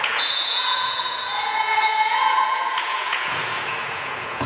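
Volleyball rally in a large sports hall: sharp hits of the ball during play, the loudest just before the end, over long steady high squeaks and voices in the hall.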